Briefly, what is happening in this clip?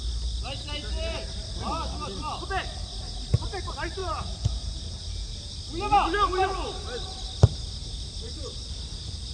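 Cicadas buzzing steadily in the trees.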